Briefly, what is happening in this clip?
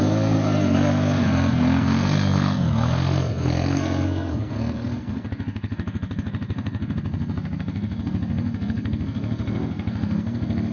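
ATV engines revving as the quads work through mud, their pitch rising and falling.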